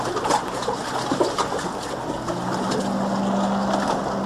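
Jet ski engine running out on the water as the craft heads closer. A steady low engine drone comes in clearly about halfway through, over scattered light clicks and splashes in the first couple of seconds.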